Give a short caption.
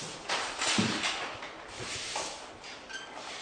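Paper drywall tape rustling and scraping as it is handled and pressed onto a mudded seam, with a few soft knocks.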